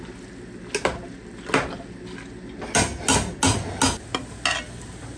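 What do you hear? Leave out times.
A utensil stirring food in a cooking pot.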